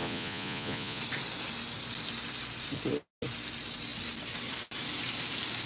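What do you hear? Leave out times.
Pork chops searing in oil in a cast-iron skillet: a steady frying sizzle.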